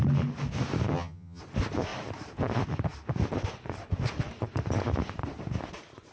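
A marching band's final low brass chord cuts off about half a second in. After it comes irregular rustling and buffeting: wind and handling noise on a phone microphone as it is carried along.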